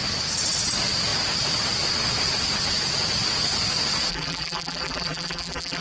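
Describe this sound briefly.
Steady high-pitched drone of an insect chorus, constant throughout.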